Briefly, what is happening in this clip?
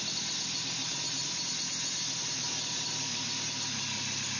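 Two-stroke moped engine running steadily, its rapid buzz carrying a steady high-pitched whine. The owner says the carburetor is not holding idle and needs replacing.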